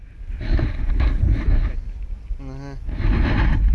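Wind buffeting an action camera's microphone in gusts, with a deep rumble, broken by a short voiced sound and a laugh near the end.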